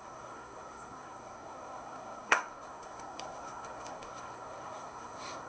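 Croquet mallet striking a ball: one sharp crack a little under two and a half seconds in, followed by a few faint ticks.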